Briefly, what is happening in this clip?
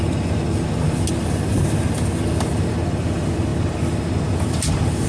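Semi-truck's diesel engine idling steadily, heard inside the cab.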